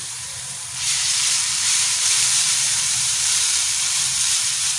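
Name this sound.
frying pan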